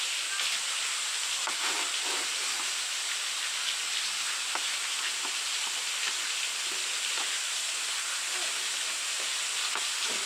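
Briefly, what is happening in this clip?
Opinel No. 12 knife cutting figs.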